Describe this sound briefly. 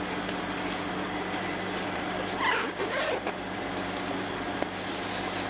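Steady mechanical hum of a running machine.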